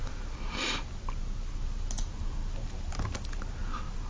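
A few light computer mouse and keyboard clicks, around the middle and again near the end, with a short breath about a second in, over a low steady hum.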